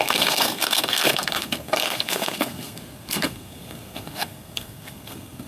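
Foil trading-card pack wrapper crinkling and tearing as it is pulled open and the cards are slid out. The crinkling is dense for the first two and a half seconds, gives one more brief rustle about three and a half seconds in, then fades to a few faint ticks of card handling.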